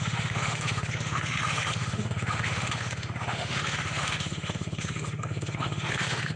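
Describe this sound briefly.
Shallow seawater trickling and sloshing as someone wades ankle-deep over a sandy tidal flat, with many small crackles and splashes running throughout.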